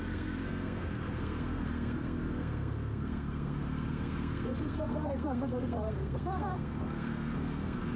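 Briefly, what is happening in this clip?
Motorcycle engine running steadily while the bike is ridden, heard up close from the rider's seat.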